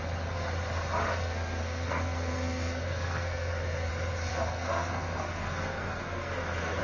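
Hydraulic excavator's diesel engine running steadily as it digs sand, with a few faint knocks.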